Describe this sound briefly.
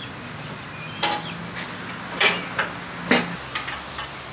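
A handful of separate metallic clicks and knocks as the steel hanger bar and its pin are worked into the brackets of an MTD Yard Machines 38-inch mower deck.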